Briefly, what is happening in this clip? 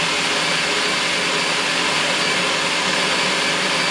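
NutriBullet personal blender motor running steadily at full speed, blending watermelon and berries into a smoothie, with a constant whine over a rushing noise.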